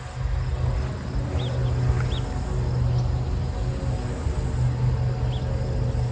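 Insects trilling at a very high pitch in spells of a second or two, with a few short bird chirps and a steady low rumble underneath.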